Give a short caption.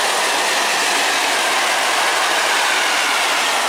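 Freight train of loaded coal wagons running through the station behind an electric locomotive, getting louder as it approaches.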